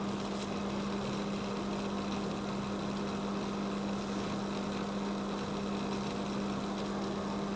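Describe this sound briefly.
Steady low hum with one constant tone, unchanging throughout.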